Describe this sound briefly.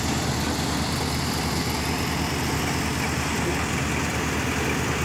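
Tractor-driven Mahindra Hadamba thresher running steadily under load.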